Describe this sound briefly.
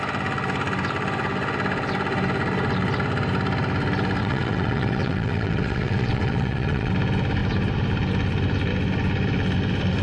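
Single-cylinder diesel engine of a two-wheel walking tractor running steadily under load as it pulls a trailer, with a fast even firing beat.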